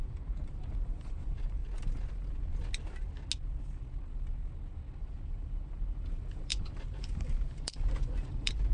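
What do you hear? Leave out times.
Car cabin noise while driving: a steady low rumble of engine and tyres on the road.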